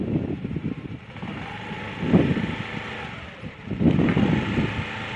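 Honda Activa 6G scooter's small single-cylinder engine being revved, rising and falling in several throttle blips, the loudest about halfway through and again near the end.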